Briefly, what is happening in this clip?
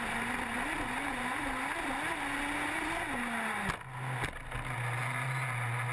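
Small two-stroke engine of a radio-controlled car, heard from on board, revving up and falling back again and again between stretches at a steady lower pitch. A hiss of wind and tyre noise runs under it.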